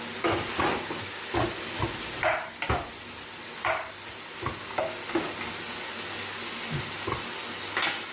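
Wooden spoon stirring chopped kale in an enamel cooking pot, with irregular knocks and scrapes against the pot over a steady frying sizzle.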